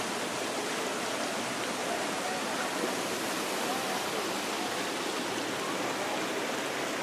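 Small waterfall spilling from a wooden flume into a rocky stream channel: a steady rushing and splashing of water.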